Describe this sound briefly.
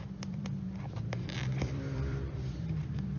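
Cross-stitch needle pushed through aida fabric and thread drawn through it: soft scratchy rasps with a few sharp little clicks, over a low steady hum.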